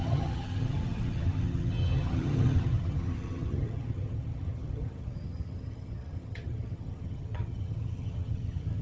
Cl., Medellín, Antioquia, Colombia - Ambiente casa
Casa en Belén la Nubia, Medellín, Antioquia, Colombia.
Sonido tónico: vehículos transitando, voces
Señal sonora: movimiento de objetos, puerta abriéndose, puerta cerrándose, alarma de carro, bocina
Valle de Aburrá, Antioquia, Colombia, October 2021